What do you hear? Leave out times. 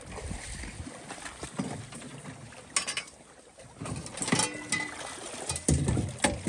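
Hunting gear being handled in and around a boat: rustling, with several sharp knocks and clunks.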